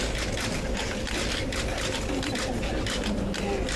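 Camera shutters clicking rapidly and irregularly, several at once, over a low murmur of voices and a faint steady hum.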